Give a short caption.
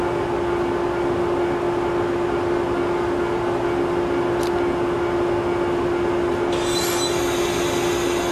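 Electric train at a station with a steady hum from its equipment over a constant rumbling noise.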